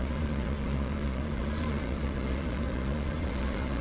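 Steady low background hum, unchanging throughout.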